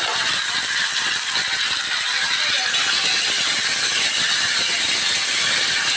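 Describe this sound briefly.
Sliced onions and spice paste sizzling in hot oil in a wok as they are stirred: a steady, loud hiss with scraping of the spatula against the pan.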